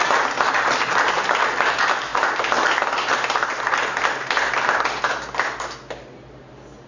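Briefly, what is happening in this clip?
Audience applauding.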